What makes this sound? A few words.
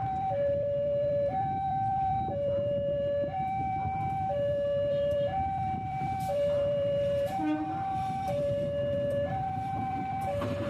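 level crossing alarm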